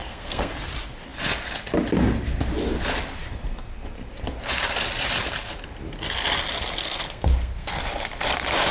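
Shoebox tissue paper rustling and crinkling in repeated bursts as a sneaker is unwrapped and pulled out of a cardboard box, with a single thump about two seconds in.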